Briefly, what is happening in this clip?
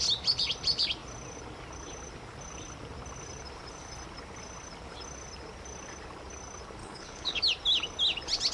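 Plumbeous seedeater (patativa) singing.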